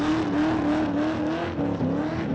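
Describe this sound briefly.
Holden VR Commodore ute's engine held at high revs during a burnout, over the hiss of spinning tyres.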